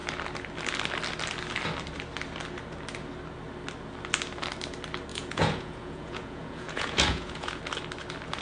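Plastic zip-top freezer bags full of cut okra crinkling and crackling as they are pressed, zipped shut and handled, with a couple of louder knocks about five and a half and six and a half seconds in.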